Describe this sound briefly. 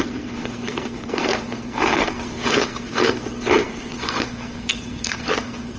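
Close-up crunching and chewing of frozen humidifier frost chunks and packed snow, crisp crackling bites one after another.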